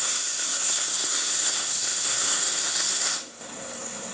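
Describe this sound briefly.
Arc welding a joint between two steel pipes.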